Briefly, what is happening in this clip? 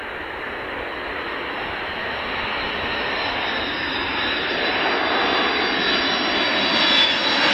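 Boeing RC-135W Rivet Joint's four CFM56 (F108) turbofans on landing approach, passing low overhead.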